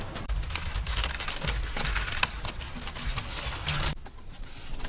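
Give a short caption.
Wooden poles and vine lashings being handled on a pole frame: scattered knocks, clicks and rustling, over a steady high-pitched insect drone.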